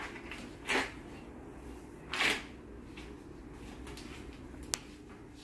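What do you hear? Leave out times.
A few short rustling scrapes of things being handled.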